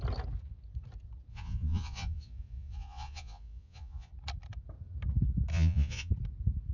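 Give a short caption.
Metallic clicks and cartridges clinking as surplus rifle ammunition and a Swiss K31 rifle are handled during reloading. Gusty wind rumbles on the microphone underneath.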